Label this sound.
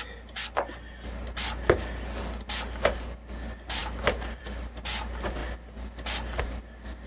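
spray bottle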